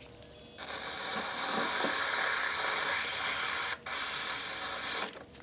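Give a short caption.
DeWalt cordless drill boring a hole through stacked quartz stone.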